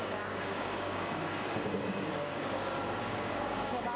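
Steady running noise of a mineral water plant, with water pouring from a pipe into a 20-litre plastic jar as it fills, over a low steady hum.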